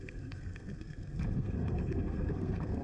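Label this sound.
scuba bubbles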